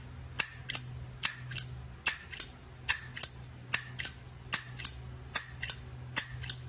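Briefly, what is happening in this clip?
Zippo 3D Abstract windproof lighter's hinged metal lid being flipped open and snapped shut over and over.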